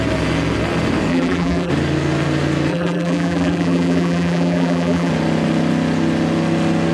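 Drag-race car engines of a Ford Falcon and a Mercury Cougar running loud at the start line; about two seconds in the revs step up and are held steady, the cars staged and brought up to launch revs.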